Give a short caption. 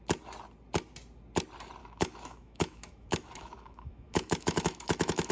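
A Bob Long Reptile paintball marker with the Vcom spool-valve engine firing.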